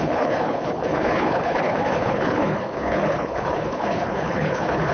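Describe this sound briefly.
Cummins diesel engine of a Peterbilt 351 idling just after a cold start, running with an uneven, loping rhythm.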